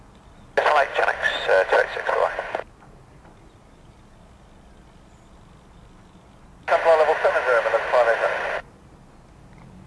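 Two short air-traffic-control radio transmissions, each a clipped voice heard through a narrow radio band and lasting about two seconds, the first about a second in and the second near the end. A faint steady hiss lies between them.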